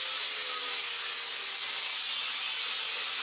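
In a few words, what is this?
angle grinder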